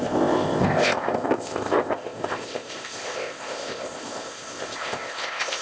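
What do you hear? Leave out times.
Pickup truck engine running as its front plow blade pushes deep snow, heard under heavy wind buffeting the microphone.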